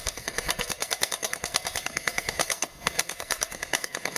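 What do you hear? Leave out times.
Airsoft Thompson M1A1 submachine gun firing long full-auto bursts of BBs, a rapid even rattle of shots.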